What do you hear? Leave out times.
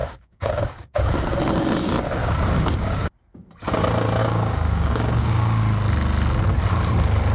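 Mastercraft cordless reciprocating saw running flat out, its blade sawing through dense hardwood pallet boards. It cuts off abruptly several times and starts again.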